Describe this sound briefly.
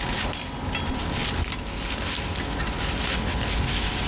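Dry hydrangea stems and dead flower heads crackling and snapping as they are cut with a hand sickle and pulled off by hand.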